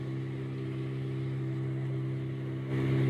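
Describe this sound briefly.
Small motor boat's tiller-steered outboard motor running steadily at speed, a constant engine drone.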